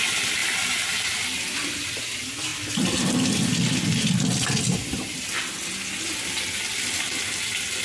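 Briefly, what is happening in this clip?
Boiled eggs and potato pieces sizzling in hot oil in an aluminium kadai, with a metal spatula scraping and clicking against the pan as they are stirred.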